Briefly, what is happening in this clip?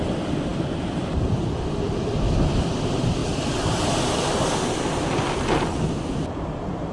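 Wind buffeting the microphone over surf and churning broken ice along a shore. The noise changes abruptly several times.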